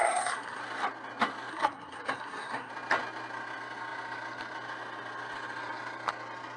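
Benchtop drill press with a half-inch bit cutting through a scrap steel bracket. The loud, harsh cutting noise stops under half a second in, leaving the motor's steady hum and a few sharp clicks and taps.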